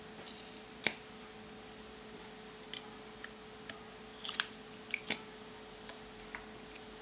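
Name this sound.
makeup containers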